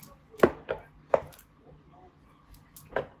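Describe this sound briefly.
A laptop power adapter brick being handled and unwrapped by hand, giving a handful of sharp clicks and knocks at irregular intervals.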